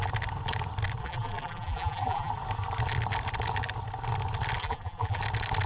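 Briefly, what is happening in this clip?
Mountain bike rolling down a rocky dirt trail, heard from the rider's own camera: tyres crunching over loose stones and the bike rattling, with frequent clicks and knocks over a steady low rumble.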